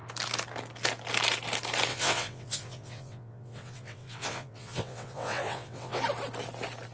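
Handling noise from packing an insulated lunch bag: a run of rustles, scrapes and crinkles from the bag's fabric and zipper, a plastic lunch box and a snack wrapper, over a steady low hum.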